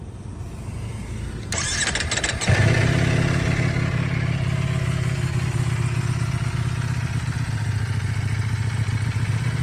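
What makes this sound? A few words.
motorcycle engine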